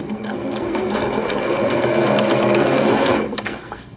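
Electric sewing machine stitching through layered denim and elastic, the motor speeding up and then slowing to a stop near the end: a short back-and-forth tack stitch holding the elastic in place.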